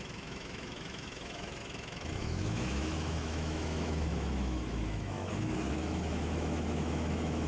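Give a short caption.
Farm tractor's diesel engine running just after starting.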